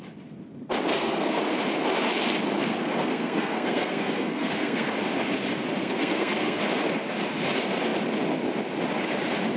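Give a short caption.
Yasur volcano's vent in a Strombolian eruption.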